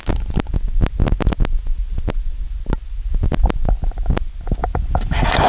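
Microphone handling noise: a dense run of low thumps and crackling clicks as the microphone is moved about, ending in a louder rustle of cloth against it.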